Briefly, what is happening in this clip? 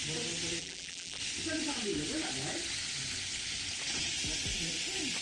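Fish slices sizzling steadily as they fry in hot oil in a frying pan, with metal tongs moving and turning the pieces.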